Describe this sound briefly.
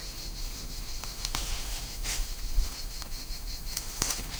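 Steady high-pitched chirring of insects, with a few brief rustles of grass and leaves being handled.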